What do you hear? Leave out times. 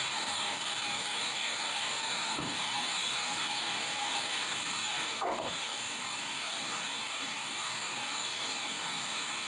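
Band sawmill running, its blade sawing lengthwise through a bengkirai (yellow balau) hardwood log: a steady mechanical whirr and hiss.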